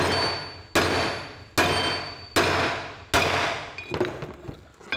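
Hammer driving new wheel studs home into a Massey Ferguson 65 tractor's front wheel hub: five heavy, ringing metal blows a little under a second apart, then a few lighter taps near the end.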